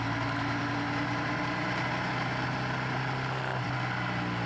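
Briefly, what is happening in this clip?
BMW F800GS parallel-twin engine running under way.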